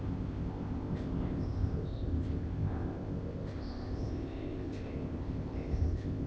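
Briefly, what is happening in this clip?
Steady low rumble of a large indoor hall's ambience, with faint distant voices and scattered light clicks over it.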